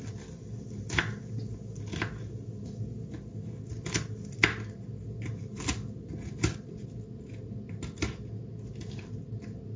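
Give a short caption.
Kitchen knife chopping walnuts on a wooden cutting board.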